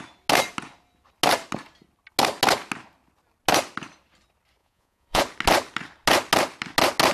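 Pistol shots fired rapidly during a practical shooting stage: about eighteen sharp cracks, mostly in pairs a quarter-second apart, with a pause of about a second and a half near the middle, then a fast run of shots.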